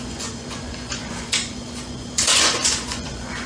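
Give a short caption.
Hands handling a clear plastic stamp set and its packaging: light clicks and crinkling.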